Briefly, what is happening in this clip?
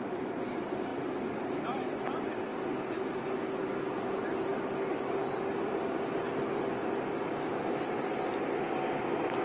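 Jet engine noise from the four-engine Boeing 747 Shuttle Carrier Aircraft approaching low overhead: a steady rush with a constant low hum, slowly growing louder.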